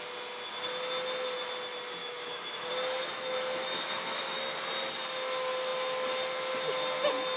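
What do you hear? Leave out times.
Vacuum cleaner running with a steady high whine.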